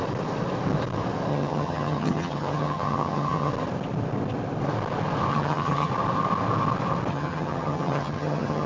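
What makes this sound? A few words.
car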